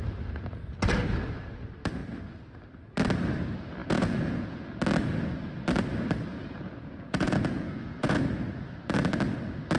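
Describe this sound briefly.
Daytime fireworks display.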